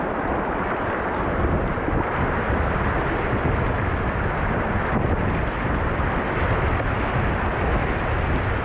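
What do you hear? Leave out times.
Whitewater rapids rushing loudly and steadily around an inflatable kayak, with a heavy low rumble of wind buffeting the microphone.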